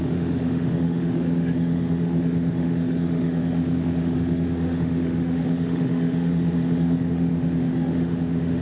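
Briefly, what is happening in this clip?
Cabin drone of a Bombardier Dash 8 Q400 climbing out after takeoff: its Pratt & Whitney PW150A turboprops and six-blade propellers make a loud, steady low hum with several steady tones, heard from a window seat beside the propeller.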